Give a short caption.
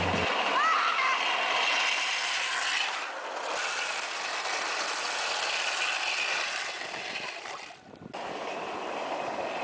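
Steel ball-bearing wheels of wooden carrinhos de rolemã rolling fast down a paved road, a loud, steady grinding rattle.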